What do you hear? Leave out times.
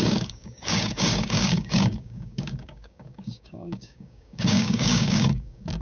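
Sealey cordless ratchet wrench running in three bursts: a short one, a longer pulsing run.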